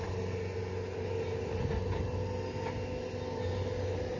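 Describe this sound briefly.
Bobcat T190 compact track loader's diesel engine running steadily with a constant hum.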